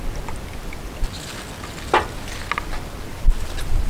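Light clicks and rustling from hands working on a wooden cutting board as hot sauce is shaken over the fish and fresh spinach leaves are laid beside it. A low rumble grows louder near the end.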